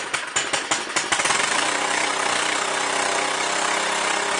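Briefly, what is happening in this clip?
Small gasoline engine of a 1-inch centrifugal water transfer pump starting.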